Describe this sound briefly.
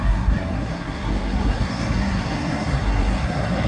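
Class 158 diesel multiple unit running slowly at the station platform: a steady low noise with no distinct events.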